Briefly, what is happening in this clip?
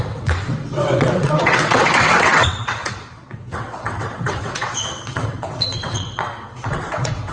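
Table tennis rallies: the plastic ball clicking off bats and table in quick runs of short pings, with pauses between points. A few louder thumps stand out.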